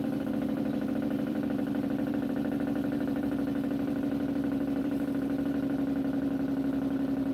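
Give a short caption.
Semi truck's diesel engine heard from inside the cab, a loud steady drone as it pulls in gear.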